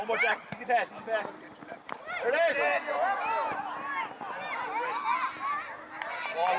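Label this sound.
crowd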